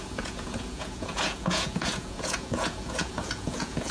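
A utensil scraping thick brownie batter out of a plastic container, in a quick irregular series of scrapes and taps.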